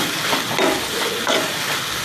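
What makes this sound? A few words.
frying food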